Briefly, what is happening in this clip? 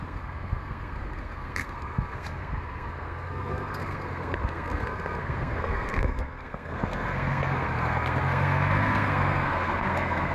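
A 4WD's engine running at low revs as it crawls over a rutted dirt track, with brush and twigs cracking against the vehicle.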